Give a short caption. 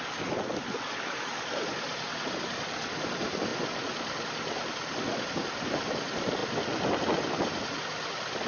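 Farm tractor's diesel engine running steadily while it works the flooded paddy.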